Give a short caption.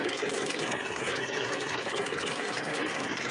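Walk-behind stump grinder's small single-cylinder petrol engine running steadily at high speed while its 14-inch cutting wheel grinds into a tree stump.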